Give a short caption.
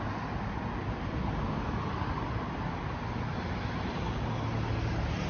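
Steady heavy city road traffic: a continuous rumble of passing cars and other motor vehicles.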